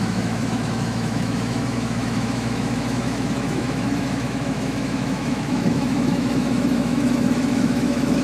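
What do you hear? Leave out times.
A 1945 Willys MB jeep's four-cylinder flathead engine running as the jeep drives along, heard from the driver's seat.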